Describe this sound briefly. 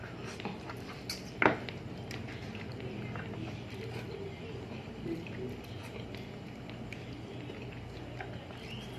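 Close-up eating sounds of a man chewing and sucking on spicy chicken feet adobo with rice, eaten by hand: soft wet smacks and small clicks.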